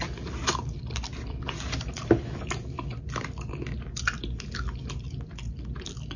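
A person biting and chewing food, with many small irregular clicks and crunches from the mouth.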